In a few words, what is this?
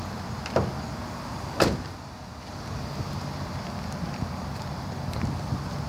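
car door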